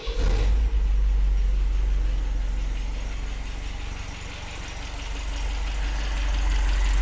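1978 MGB's 1.8-litre B-series four-cylinder engine, fitted with a Weber carburetor, being started: it cranks briefly and catches about half a second in, then idles steadily, running fine.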